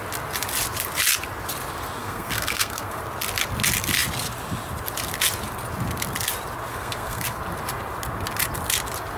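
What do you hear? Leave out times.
Green husks being torn and snapped off miniature sweet corn cobs by hand: irregular crackling and tearing.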